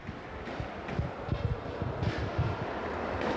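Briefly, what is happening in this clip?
Steady murmur of an arena crowd.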